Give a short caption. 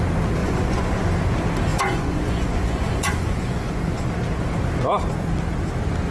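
Steady low mechanical hum of shop machinery.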